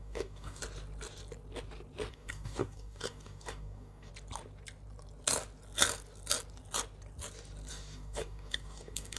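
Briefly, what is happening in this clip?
A person chewing a spicy rice-noodle salad and crunching raw vegetables, with many sharp, crisp bite and crunch clicks coming at irregular intervals.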